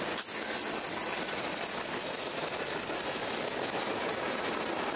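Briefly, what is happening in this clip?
Freight cars of a long mixed freight train rolling past at speed: a steady rumble and rattle of steel wheels on rail, with occasional clicks over rail joints.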